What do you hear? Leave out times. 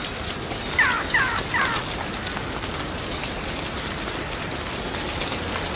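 Steady outdoor background hiss.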